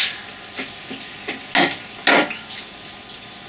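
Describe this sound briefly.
Hard 3D-printed plastic parts of an airsoft gun replica clicking and knocking against each other as they are handled: a few light clicks.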